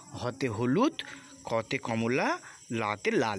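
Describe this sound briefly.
A man's voice reciting the Bengali rainbow-colour mnemonic syllable by syllable, each word drawn out with a rising and falling pitch.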